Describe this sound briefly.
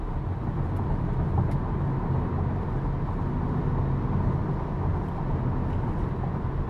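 Steady road noise of a 2023 Tesla Model Y, an electric car, at highway speed: a continuous low tyre and wind rumble with no engine note.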